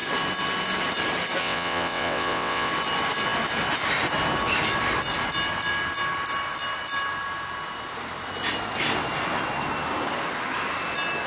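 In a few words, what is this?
freight train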